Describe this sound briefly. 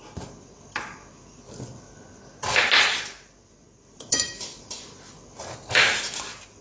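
Kitchen knife cutting long purple eggplants into chunks on a wooden cutting board.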